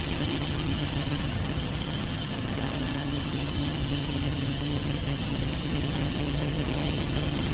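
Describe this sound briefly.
Onboard audio of an FPV model aircraft in flight: the motor and propeller make a steady, loud hum whose pitch drifts slightly up and down with the throttle, under heavy wind rush over the camera microphone.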